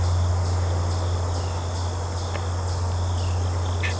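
Insects singing outdoors: a continuous high-pitched trill, with a steady low hum underneath.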